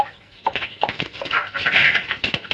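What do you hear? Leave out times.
Chickens clucking and cackling in a rapid, continuous run of short calls.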